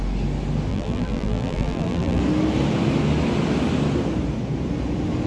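Volvo B12BLEA articulated bus pulling away from a stop: engine and loud radiator fan running, growing louder over the first three seconds, with a steady humming tone coming in about two seconds in.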